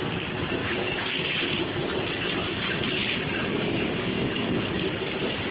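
Steady hiss of water drops falling on wet leaves, with faint brief ticks now and then.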